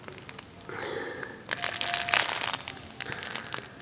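Plastic film wrapping on a skein of cotton yarn crinkling faintly as it is handled in the hand, in short irregular spells from about a second in.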